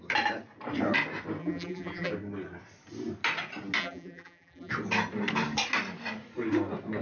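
Cutlery and china plates clinking repeatedly, in many short sharp clinks, as food is served at a dining table, with voices talking under it.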